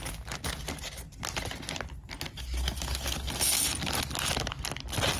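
Plastic bag crinkling and rustling as it is handled, with many small irregular clicks and a louder crackle a little before four seconds in.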